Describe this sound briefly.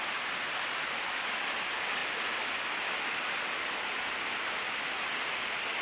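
Steady rain falling: an even hiss that doesn't change.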